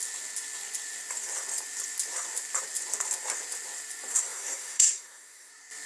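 Steel spoon stirring and scraping thick masala in a kadai, with many light clinks of metal on the pan over a steady sizzle of masala frying in oil. A louder clink comes about four and a half seconds in.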